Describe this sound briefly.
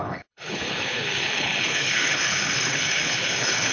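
A crow cawing a couple of times over steady background noise.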